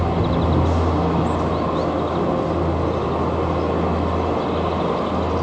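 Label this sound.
engine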